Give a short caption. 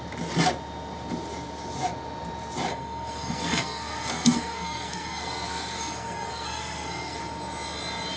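Hand trowel spreading grout over a ceramic tile backsplash: irregular scraping of the trowel across the tile, with scattered sharp clicks and taps.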